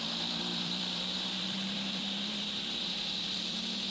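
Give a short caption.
Diesel locomotive engine running steadily under a constant hiss.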